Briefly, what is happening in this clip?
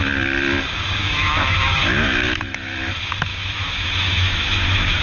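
Kawasaki KX450F's single-cylinder four-stroke engine revving up and down over and over as the dirt bike is ridden hard around a motocross track, with wind noise on the microphone.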